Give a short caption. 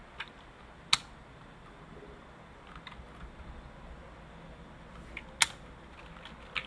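Computer keyboard typing: two quick runs of keystrokes, with a few louder single clicks before, between and after them.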